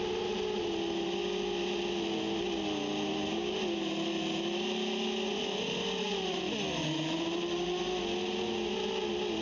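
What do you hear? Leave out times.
Quadcopter's four SunnySky A2212 980KV brushless motors and 10-inch propellers whirring in flight, heard from the camera on board. The pitch wavers up and down as the throttle changes.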